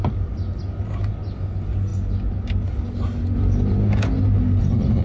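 A motor vehicle engine growing louder in the second half, over a low steady rumble, with a few light clicks.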